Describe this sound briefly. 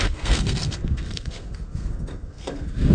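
Footsteps, scuffs and irregular knocks on a granulated torch-on roof, with wind buffeting the microphone.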